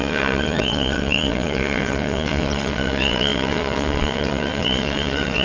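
Small animals chirping: short high chirps repeating irregularly, one or two a second, over a steady background hiss.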